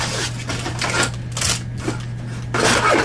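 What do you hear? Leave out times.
Foil-wrapped Select basketball card packs and their box rustling and crinkling as they are handled and stacked, in short bursts with pauses between.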